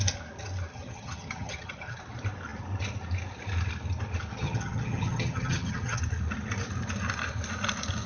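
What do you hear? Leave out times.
Battery-powered toy train's small motor whirring and its wheels rattling along plastic track as it pulls freight cars loaded with coffee cans, swelling and fading as the train circles past.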